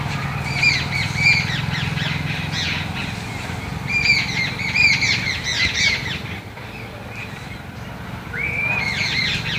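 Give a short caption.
Birds calling in several bouts of quick, repeated falling calls, with short gaps between bouts, over a faint low rumble.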